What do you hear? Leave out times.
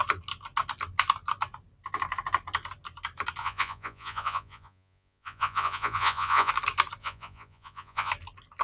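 Typing on a Wombat Ginkgo Pro mechanical keyboard with brown switches.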